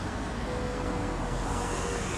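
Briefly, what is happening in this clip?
Road traffic going by close at hand: a steady rush of tyre and engine noise that swells several times as vehicles pass.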